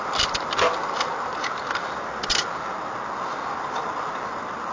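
Sharp metal clicks and knocks of a wrench on the rear axle's filler plug as it is loosened: several in the first second and one more about two and a half seconds in, over a steady hiss.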